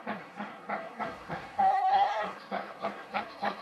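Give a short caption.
Steam locomotive working a train.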